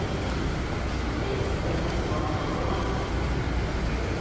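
Steady low rumble and hum of an underground subway station concourse, with faint thin tones above it.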